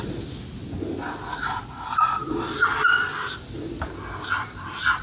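A few short, faint squeaks of a marker writing on a whiteboard, bunched about two seconds in; otherwise near silence.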